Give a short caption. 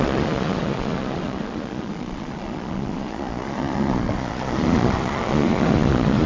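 Atlantic surf breaking and washing up the beach.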